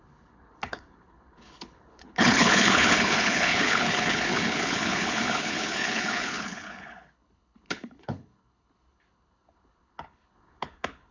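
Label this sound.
food processor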